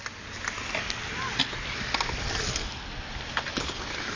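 BMX bikes riding a concrete skatepark bowl: tyres rolling on concrete over a low rumble, with many sharp knocks and clicks from the bikes scattered throughout.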